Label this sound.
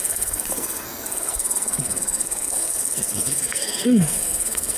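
insects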